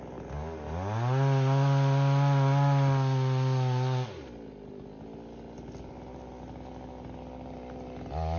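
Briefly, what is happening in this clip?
Two-stroke chainsaw idling, revved to full throttle in three short bursts.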